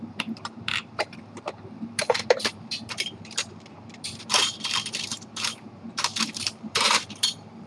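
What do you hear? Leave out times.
Irregular run of light metallic clicks and short scrapes as small parts are worked against a steel watch case by hand, with a faint steady hum beneath.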